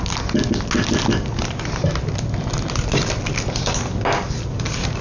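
Paper bag of brown sugar crinkling as the sugar is scooped out with a measuring cup, with light clinks of metal utensils and one sharper click near the end.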